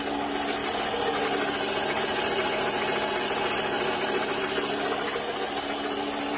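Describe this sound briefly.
Milking machine's engine-driven vacuum pump running steadily, a constant even hum with no change in speed.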